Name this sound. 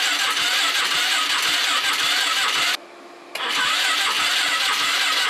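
ATV starter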